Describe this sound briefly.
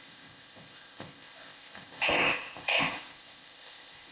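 A metal utensil knocking and scraping against a glass baking dish while cutting into a block of Rice Krispie treats: a few sharp clunks.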